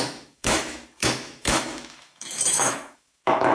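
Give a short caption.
Small handheld rotary tool running with a steady, slightly wavering whine as its sanding drum grinds the pivot rivet of an old pair of scissors.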